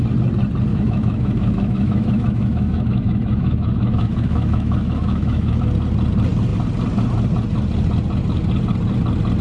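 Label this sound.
car engine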